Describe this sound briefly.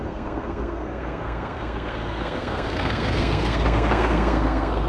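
A car driving past close by on a snow-covered street, its tyres hissing through the snow.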